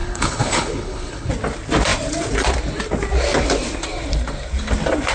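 Low cooing bird calls, with several sharp knocks and clicks; the loudest knocks come about two seconds in and again near the end.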